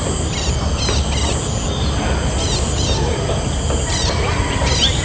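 Outdoor insect chorus: a steady high-pitched trilling, with short chirps breaking in every second or so, over a low steady rumble.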